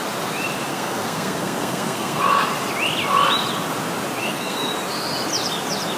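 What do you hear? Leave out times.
Outdoor nature ambience.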